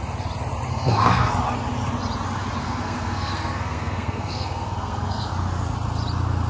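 Steady low outdoor rumble, swelling briefly about half a second in, with a few faint high chirps.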